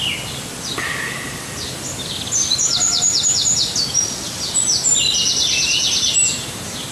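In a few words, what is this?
songbird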